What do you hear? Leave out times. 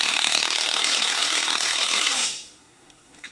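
Cordless impact wrench hammering steadily on a differential pinion nut, crushing the crush sleeve to set pinion bearing preload.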